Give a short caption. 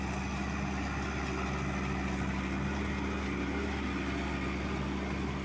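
Tractor diesel engines working under ploughing load.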